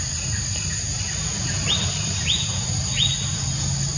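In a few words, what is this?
insects and bird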